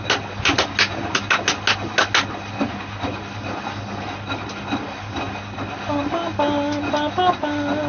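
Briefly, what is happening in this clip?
Zanussi EW800 front-loading washing machine running a rinse with a steady low hum.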